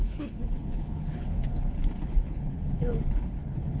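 Steady low road and engine rumble heard from inside the cabin of a moving Toyota Innova, with brief snatches of voice.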